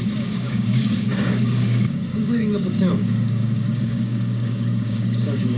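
Army truck engine running with a steady low rumble, dipping briefly about two seconds in.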